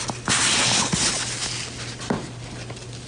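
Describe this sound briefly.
Soft rustling of a fabric ribbon being slid off a matte cardboard gift box as the box is handled.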